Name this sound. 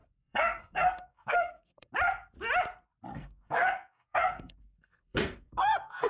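dog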